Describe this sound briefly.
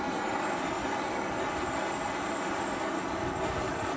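Butane torch head on a gas canister burning with a steady rushing flame as it singes the skin of a slab of pork.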